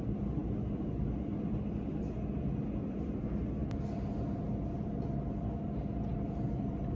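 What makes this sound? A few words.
background rumble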